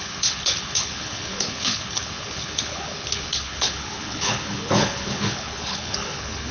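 Pot of water at a rolling boil: a steady hiss with frequent sharp, irregular pops of bursting bubbles. About four and a half seconds in, a lump of raw cassava fufu dough is lowered into the boiling water with a soft splash.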